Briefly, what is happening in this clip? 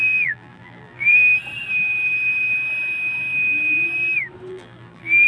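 A high whistle sounded in more than a dozen notes, the first ones long and steady, the later ones shorter and some trilled, each ending with a quick drop in pitch. It is the whistle a pigeon keeper gives to call a bird into the loft.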